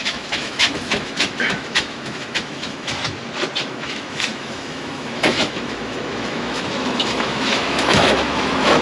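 A run of sharp clicks, two or three a second, from a hand tool working the edge of a vinyl-covered panel, then a few louder knocks and bumps as a wooden wall panel is handled and pushed into place.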